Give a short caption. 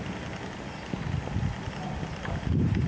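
Touring canoe being paddled through floodwater: irregular paddle splashes and water sloshing against the hull, with wind rushing over the microphone.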